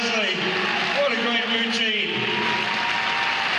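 Audience applauding, with a man's voice talking over it.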